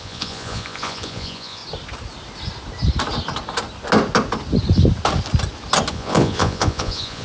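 Sharp clicks and knocks as the two rear catches of a Morgan's soft-top hood are undone: a run of them between about two and a half and six and a half seconds in, two much louder than the rest.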